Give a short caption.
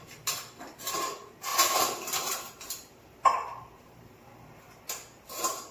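A stainless steel bowl holding a whole fish scraping and knocking on a tiled floor in a series of short bursts as a cat paws at the fish.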